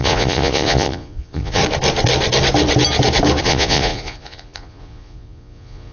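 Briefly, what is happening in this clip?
Hands rubbing and kneading something in a white bowl: a coarse, gritty scraping.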